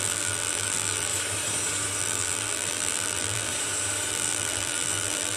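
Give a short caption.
Electric hand mixer running steadily, its twin beaters whisking instant coffee, sugar and icy water in a glass bowl to whip it into a coffee cream.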